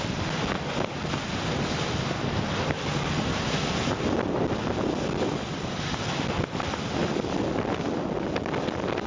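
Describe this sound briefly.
Wind buffeting the microphone over the steady drone of a boat's engine, with water rushing along the hull as the boat cruises.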